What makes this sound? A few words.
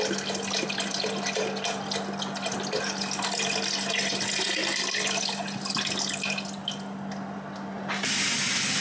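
pouring liquid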